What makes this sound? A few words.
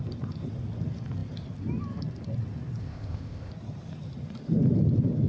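flood water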